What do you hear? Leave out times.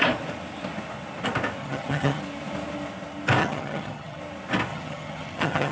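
Sumitomo hydraulic excavator digging: the diesel engine runs under load with a steady hydraulic whine that comes and goes, over repeated clanks, knocks and scrapes as the bucket bites into and lifts the hillside soil.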